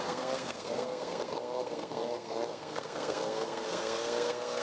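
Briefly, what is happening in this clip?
Vintage two-stroke snowmobile engines running and revving as sleds ride past one after another, the engine pitch rising and falling.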